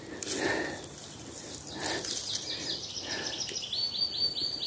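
A small songbird sings a series of evenly repeated high notes, about four a second, starting about halfway through. Under it are faint rustles, as of steps on the forest floor.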